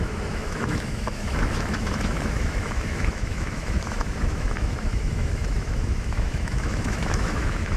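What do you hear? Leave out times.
Steady rush of wind on the microphone with mountain-bike tyres rolling over a dirt trail during a downhill ride.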